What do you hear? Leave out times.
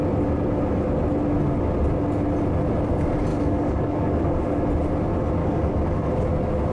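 Interior of a Nova Bus LFS city bus under way: a steady drivetrain whine over engine and road noise.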